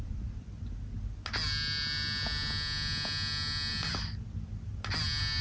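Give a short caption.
Braun Series 7 electric shaver running with its shaving head removed, the exposed cutter blocks giving a steady buzz.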